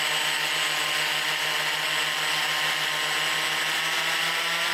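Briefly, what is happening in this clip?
Propeller motors of a remote-control blimp running with a steady whine close to the camera.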